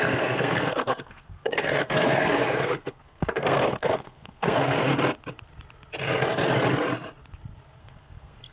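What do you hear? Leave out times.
Big spoon scraping thick, flaky frost build-up off a freezer wall.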